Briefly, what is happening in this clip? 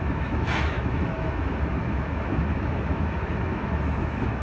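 Meitetsu 2300 series electric train running at speed, heard from inside the front car: a steady rumble of wheels on rails with a faint steady whine.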